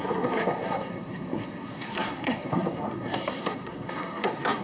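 Scuffs, rustling and a string of sharp knocks and taps as a person crawls into a fighter jet's air intake, the loudest knock near the end, over a steady low hum.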